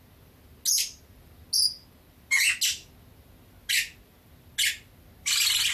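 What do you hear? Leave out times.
Lovebird chirping.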